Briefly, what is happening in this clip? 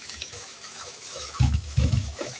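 Wire whisk beating flour into a thick batter in a bowl: faint, quick rhythmic strokes, coming in runs with short pauses.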